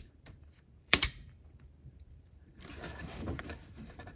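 Locking pliers being set and clamped onto a hose clamp: a few small metallic clicks, then one sharp metal snap about a second in, followed by faint scraping and handling as the clamp is squeezed open.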